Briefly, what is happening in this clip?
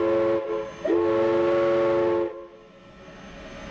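Southern Railway 401, a 2-8-0 steam locomotive, sounds its whistle in two long blasts, the signal to proceed.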